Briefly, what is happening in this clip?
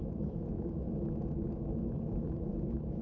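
Steady wind rush on the camera microphone from travelling fast downhill, over the continuous rumble of tyres on asphalt.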